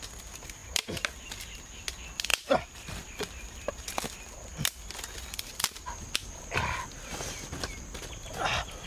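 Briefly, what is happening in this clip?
Dry branches and leaf litter being dragged and snapped by hand for firewood.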